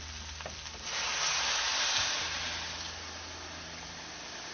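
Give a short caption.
Water poured into a hot pot of just-sautéed rice and vegetables, hissing and sizzling as it hits the pan.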